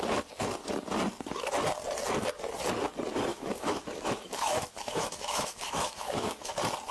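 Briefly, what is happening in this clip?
Foam ice (packed freezer frost) being bitten and chewed: many crisp crunches and crackles in quick succession, with no break.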